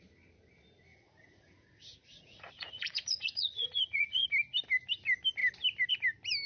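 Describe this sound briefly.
Greater green leafbird (cucak ijo) singing.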